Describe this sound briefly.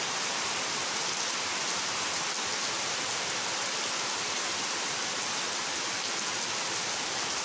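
Steady heavy summer rain falling on trees, leaves and lawn: an even, unbroken hiss.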